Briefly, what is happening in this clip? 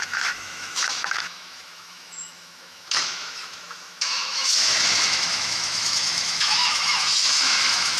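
A few sharp metallic clanks.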